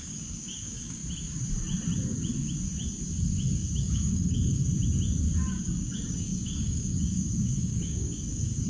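Woodland insects: a steady high-pitched drone with a short chirp repeating about three to four times a second over it. A low rumbling noise runs underneath.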